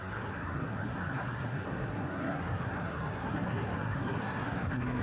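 Distant diesel locomotive approaching, a low steady engine drone that slowly grows louder.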